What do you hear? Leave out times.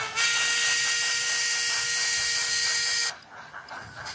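Sound decoder in an Nn3 scale model steam locomotive playing a steam whistle.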